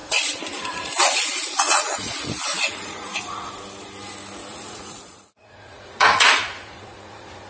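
Spatula scraping and stirring grated coconut as it dry-roasts in a metal kadai, a few strokes in the first three seconds over a faint sizzle. A little after the middle come two loud metal clanks of the pan against the gas burner's grate.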